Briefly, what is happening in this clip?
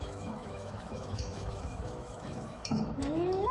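Wire balloon whisk beating egg and powdered sugar in a stainless steel bowl.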